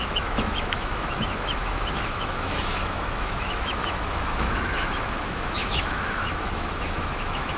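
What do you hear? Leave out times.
Ducks quacking, with ducklings' short high peeps scattered throughout, over a steady low rumble.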